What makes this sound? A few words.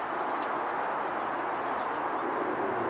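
outdoor ambience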